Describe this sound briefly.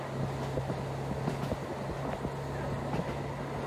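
Diesel train running along the line, heard from inside the carriage. A low engine hum comes first.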